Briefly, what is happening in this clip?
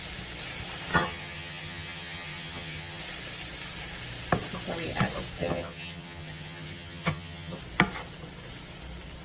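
Red onions and garlic sizzling in butter and lemon juice in a nonstick frying pan as they cook down, the sizzle easing off slightly. A wooden spatula stirs and knocks sharply against the pan several times.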